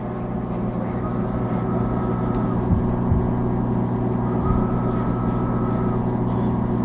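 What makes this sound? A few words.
aquarium pump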